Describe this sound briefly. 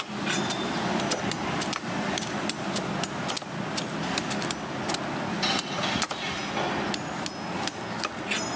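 Long knife chopping and shaving the fibrous husk of a young coconut against a wooden cutting board.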